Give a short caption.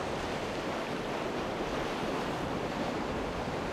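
Steady rush of choppy surf and wind-blown water, with the drone of boat outboard motors running underneath.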